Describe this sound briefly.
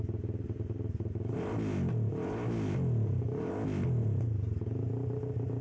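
Tuned Yamaha Vixion 150cc single-cylinder four-stroke engine with a Bintang aftermarket exhaust and a short three-finger baffle.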